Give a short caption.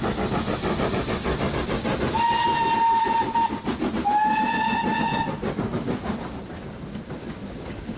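Steam locomotive working, with a steady hiss and a rhythmic beat that grows louder.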